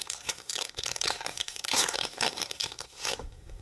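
Foil wrapper of a Topps Chrome baseball card pack being torn open and crinkled by hand: a string of crackly tearing and rustling sounds that stops about three and a half seconds in.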